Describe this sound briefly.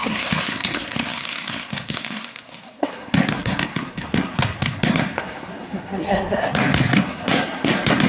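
Consumer firework cake going off.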